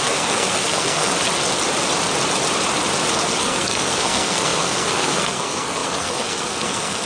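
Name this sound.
water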